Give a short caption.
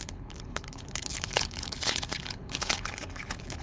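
Trading-card box and foil pack being opened by hand: paper and foil tearing and crinkling, with scrapes and clicks as the cards are handled.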